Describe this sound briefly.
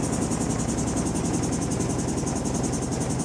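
Tourist motorboat's engine running steadily under way, an even mechanical drone with a steady high whine above it.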